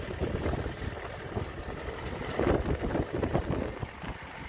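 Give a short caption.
Safari jeep on the move, heard from inside its open cabin: a steady low engine-and-road noise with frequent irregular knocks and rattles.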